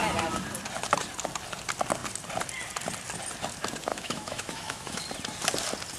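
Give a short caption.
Paso Fino stallion's hooves beating rapidly and evenly as he is ridden in his quick four-beat gait. A horse whinnies.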